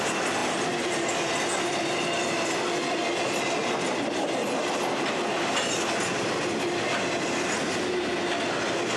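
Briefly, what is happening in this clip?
Freight train of double-stacked intermodal well cars rolling past close by.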